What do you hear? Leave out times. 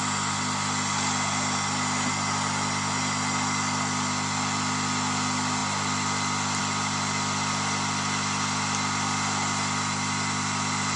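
Hot-air rework station blowing: a steady whir with a hum from the handpiece's fan, used to desolder a firmware chip from a TV mainboard.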